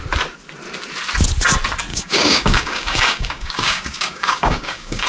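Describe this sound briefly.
Footsteps crunching and scuffing on gravel and loose rubble along a concrete bunker passage, in uneven steps with a few louder scuffs.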